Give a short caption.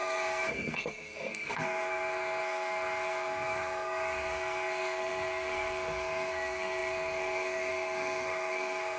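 Worx WX742 Maker X airbrush's built-in compressor running with a steady electric buzz while paint is sprayed.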